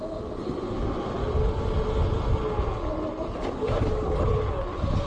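Electric dirt bike's motor whining while riding, its pitch sliding up and down with the throttle, over a low rumble.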